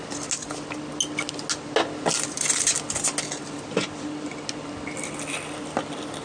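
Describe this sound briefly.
Small knocks and clinks of a ceramic mug being handled on a wooden countertop while tea is made, with a faint steady hum underneath.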